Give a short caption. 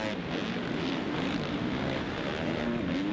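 Motocross bikes' engines on a supercross track, continuously revving up and down as the riders work the throttle through jumps and turns, with several engine pitches overlapping.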